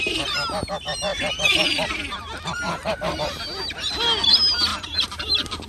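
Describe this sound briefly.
A flock of gulls calling, many harsh overlapping calls at once.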